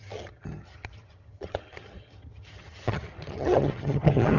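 A zippered fabric camera case being handled and unzipped: a few soft clicks, then from about three seconds in a louder stretch of rustling and scraping as the zipper is pulled open.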